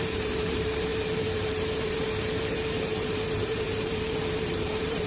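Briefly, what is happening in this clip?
Anmak AN001 A carpet overlock machine running steadily while it sews the edge of a rug, a constant machine hum with one steady mid-pitched tone.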